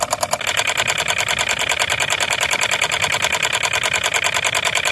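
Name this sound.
model tractor motor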